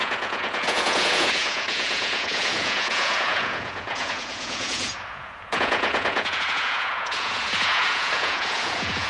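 Battle gunfire: rapid machine-gun bursts mixed with rifle shots, dense and continuous. It thins out briefly about five seconds in, then starts up again.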